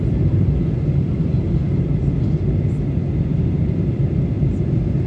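Steady low cabin rumble of a Boeing 737-900 in flight, its CFM56-7B turbofan engines and rushing airflow heard from inside the passenger cabin.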